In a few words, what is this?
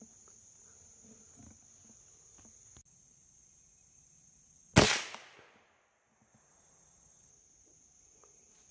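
rifle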